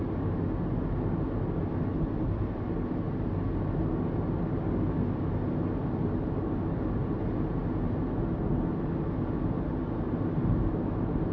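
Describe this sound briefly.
Steady in-cabin road noise of a car cruising at about 60 mph on a motorway: tyre roar and engine hum.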